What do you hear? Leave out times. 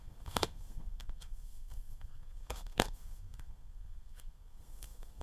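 Tarot cards being drawn from the deck and laid down on a cloth-covered table: a scattering of short card snaps and slides.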